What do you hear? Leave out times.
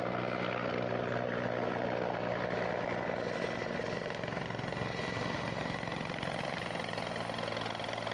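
Bell 412EP helicopter in flight: its main rotor and twin turbine engines running steadily.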